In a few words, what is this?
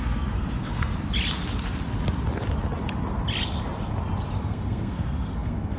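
bird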